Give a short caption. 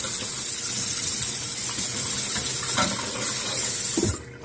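Water running from a faucet into a stainless steel sink.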